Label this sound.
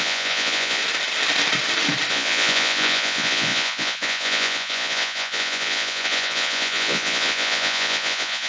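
firecrackers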